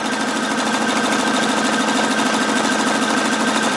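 Husqvarna Viking Opal 650 sewing machine running steadily at speed on its start/stop key, sewing the forward satin-stitch column of an automatic buttonhole: a fast, even stitching rhythm.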